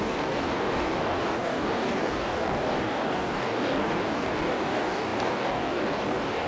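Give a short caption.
Steady, loud rushing drone of an RC model plane in flight, heard from a camera mounted on the plane: airflow together with its brushless electric motor and folding propeller.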